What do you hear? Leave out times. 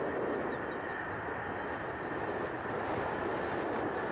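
Jet airliner engines running at a distance: a steady roar with a faint high whine above it.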